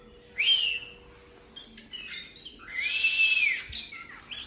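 Oriental magpie-robin singing: a short clear whistle that rises and holds, then a longer whistled note that rises, holds and falls, with a few short chirps in between.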